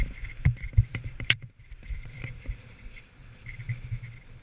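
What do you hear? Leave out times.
Mountain bike descending a dirt trail, heard from a helmet-mounted camera: wind buffeting the microphone and tyres rolling over dry leaves and dirt, with frequent knocks and rattles from the bike over bumps.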